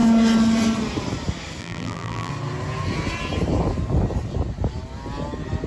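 Go-kart engines running on the track. The engine note is loudest and held steady about half a second to a second in, then its pitch falls and rises again over the next few seconds.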